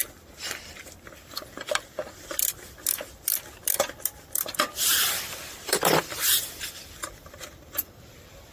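Metal parts of a walk-behind tractor's accelerator linkage being handled by gloved hands: scattered clicks, taps and light rattles as a part is worked loose and pulled out, with brief rubbing of gloves. The sharpest clicks come about four and a half seconds in and as a quick pair shortly after.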